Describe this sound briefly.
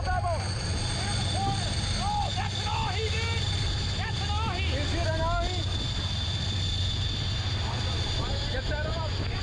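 Boat engine running under way, with steady wind and water rush.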